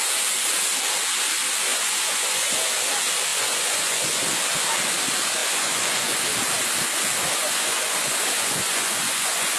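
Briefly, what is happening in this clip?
Tall waterfall pouring over rock into a pool below: a loud, steady rush of falling water.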